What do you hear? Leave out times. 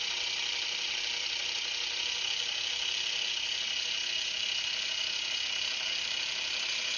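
Air Hogs Twin Thunder toy RC tandem-rotor helicopter in flight: its small electric motors, gearing and rotors give a steady high-pitched whine that wavers slightly in pitch.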